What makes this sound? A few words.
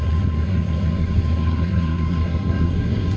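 diesel locomotive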